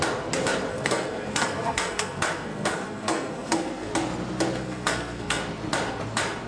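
Hammer blows struck one after another at a steady pace, about three a second.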